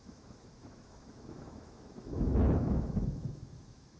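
A clap of thunder rolls in. It builds about one and a half seconds in, peaks loud with a deep rumble just past the middle, and fades away before the end, over a steady hiss.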